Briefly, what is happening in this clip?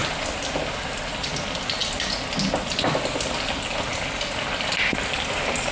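Batata vadas deep-frying in hot mustard oil in an iron kadhai: a steady sizzle, with scattered sharp clicks of a steel slotted spoon against the pan as the vadas are turned.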